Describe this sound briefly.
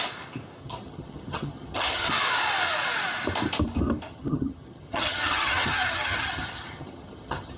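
Cordless impact wrench taking out the flywheel damper bolts on a Prius engine.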